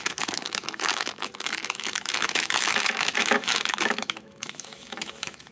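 Plastic-foil blind bag crinkling and rustling as it is torn open and handled, its contents pulled out; dense crackling for about four and a half seconds, then softer rustling near the end.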